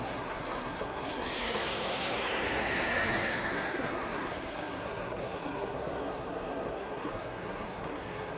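Steady rush of a mountain river, with a long audible breath out about one and a half seconds in, lasting some three seconds, and another breath near the end.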